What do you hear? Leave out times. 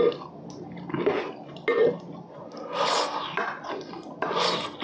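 Spoon scraping and clinking against a white ceramic plate in many short, irregular strokes, scooping up the last of the corn mayo.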